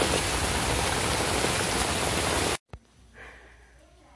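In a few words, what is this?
rain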